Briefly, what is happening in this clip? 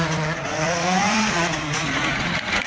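Yamaha YZ125 two-stroke motocross bike revving hard as it rides past on the dirt track.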